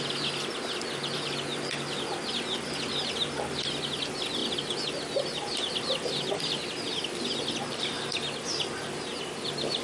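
Small birds chirping rapidly and continuously in the background, high quick downward-sliding chirps, with a few faint sharp clicks as a finger pokes and presses clear slime.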